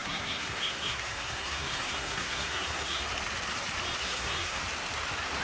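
Steady rushing and splashing of water from fountain jets and a water wall, an even noise that holds at one level.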